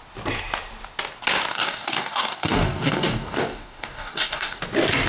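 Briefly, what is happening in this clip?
Hard plastic toy playset parts knocking and clicking against each other as they are handled and pushed together while being snapped into place. There are a few light taps early.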